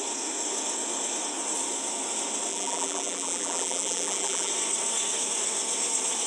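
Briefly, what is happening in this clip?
Freight train passing on the main line with a steady rolling noise.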